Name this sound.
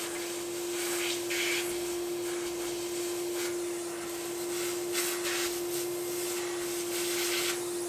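power drill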